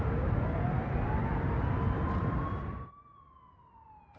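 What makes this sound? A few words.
siren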